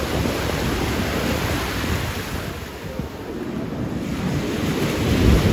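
Small waves breaking and washing up the sand in a steady surge, with wind buffeting the microphone, the low rumble swelling near the end.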